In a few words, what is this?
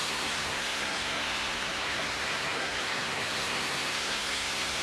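radio static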